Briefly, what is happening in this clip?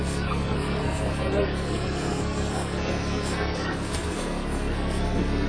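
Dennis Trident 2 double-decker bus's diesel engine and drivetrain heard from inside the passenger saloon, running steadily as the bus drives along.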